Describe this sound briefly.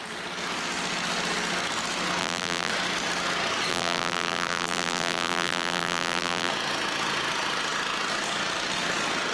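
Diesel-style engine of a yellow aircraft towing tractor running steadily at idle.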